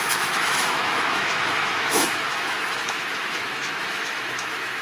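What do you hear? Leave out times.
Rummaging inside a steel oil-drum pitfire kiln.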